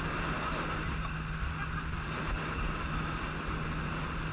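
Outboard motor of an inflatable boat running steadily at speed, mixed with the rush of water along the hull and wind buffeting the microphone.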